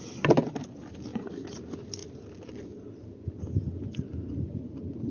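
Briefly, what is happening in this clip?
Close-miked chewing and wet mouth sounds of a man eating rice and fish curry by hand, with many small clicks and crunches.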